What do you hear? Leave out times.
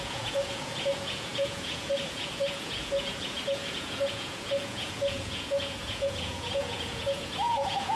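Outdoor ambience.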